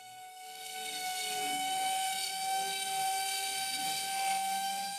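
Electric random-orbital palm sander running on an anvil's steel face, polishing it: a steady high whine with a hiss of abrasive over it. It grows louder about half a second in and cuts off abruptly near the end.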